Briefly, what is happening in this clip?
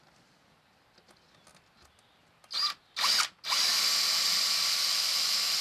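DeWalt cordless drill drilling a hole for the battery switch's mounting screws: two short blips of the trigger.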